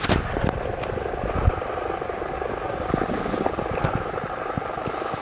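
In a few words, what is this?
pipe smoking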